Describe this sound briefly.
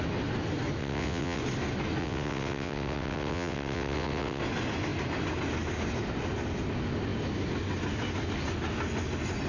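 Double-stack container freight train's well cars rolling past close by: a steady heavy rumble of wheels and cars with occasional wheel clicks on the rails.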